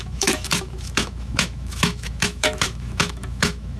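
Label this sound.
clicking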